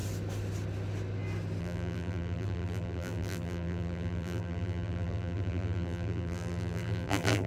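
Steady low electrical hum, with a few faint clicks through it and a quick cluster of louder clicks and knocks near the end.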